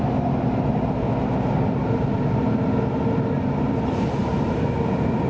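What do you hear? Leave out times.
Subway train running, heard from inside the passenger car.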